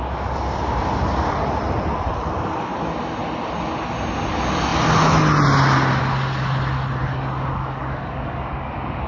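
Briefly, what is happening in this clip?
Road traffic passing on a highway shoulder.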